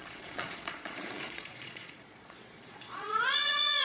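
A few light clicks and taps, then about three seconds in a baby's voice rises into a long, loud squeal.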